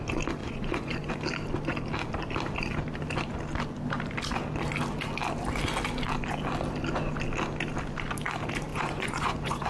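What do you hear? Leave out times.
Close-miked mouth sounds of chewing spicy tteokbokki (chewy rice cakes and fish cakes in red sauce): a dense run of wet clicks and smacks.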